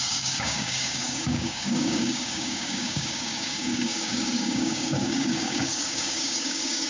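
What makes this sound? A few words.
running water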